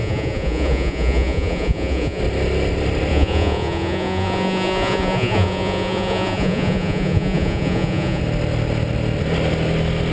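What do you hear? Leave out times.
Motorcycle engine heard from behind the windscreen over steady wind noise.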